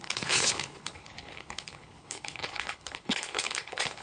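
Plastic candy packet crinkling as it is handled, with a loud burst of crackling about half a second in, then scattered crackles.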